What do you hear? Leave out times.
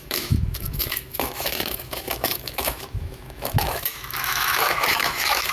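Fingerboard riding on wooden ramps and ledges: many sharp clicks and clacks from pops and landings, between stretches of wheels rolling and the board scraping along ledge edges.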